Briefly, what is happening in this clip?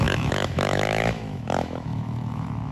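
Sport ATV engines revving hard and accelerating, the pitch climbing in repeated sweeps.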